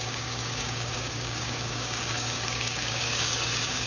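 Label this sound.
frying fish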